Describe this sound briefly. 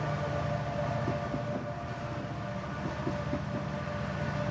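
EMD SD70MAC diesel-electric locomotive passing close by.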